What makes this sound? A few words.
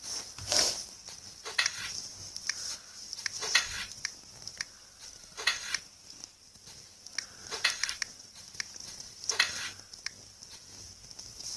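touchscreen typing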